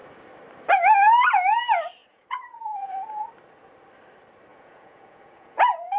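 Miniature pinscher whining, eager for a piece of tissue held just out of reach: a loud wavering whine about a second in, a shorter falling whine right after, and another brief whine near the end.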